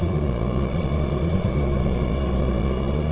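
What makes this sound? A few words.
bus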